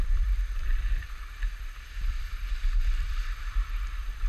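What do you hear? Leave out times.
Wind rumbling and buffeting on an action camera's microphone during a ski run downhill, with a hiss of skis on snow that swells and fades with each turn.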